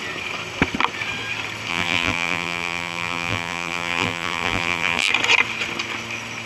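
Mountain bikes being pushed up a steep, rough dirt trail: scattered knocks and rattles of the bikes and footsteps on dirt, with two sharp knocks about half a second in and a louder clatter a little past halfway. Under it runs a steady high-pitched drone.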